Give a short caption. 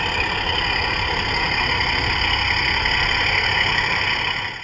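Model Class 24 diesel locomotive running, heard from on board.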